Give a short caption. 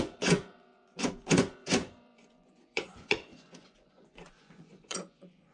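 Tools clinking on metal: a cordless drill's socket and a spanner knocking against rusted axle nuts on a steel mower deck, a series of irregular sharp clicks and taps.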